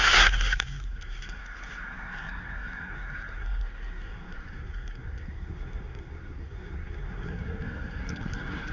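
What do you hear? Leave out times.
Snow vehicle's engine running as it ploughs through deep powder, its pitch rising and falling with the throttle.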